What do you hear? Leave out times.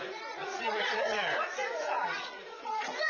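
Excited chatter of a group of young children talking over one another.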